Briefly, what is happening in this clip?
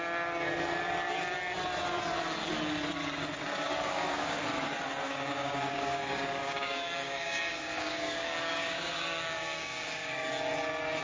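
A pack of classic Grand Prix racing motorcycles running at high revs through a corner, several engines overlapping, their pitch rising and falling with the throttle.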